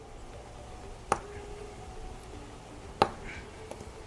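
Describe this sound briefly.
Mini pry bar worked against a nail stuck in a tyre tread.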